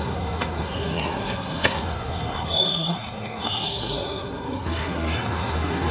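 Small birds chirping in short, high calls scattered throughout, over a steady low hum.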